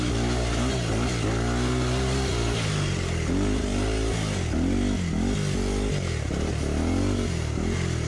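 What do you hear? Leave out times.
Trail motorcycle engine running and revving, its pitch rising and falling again and again as the throttle is worked.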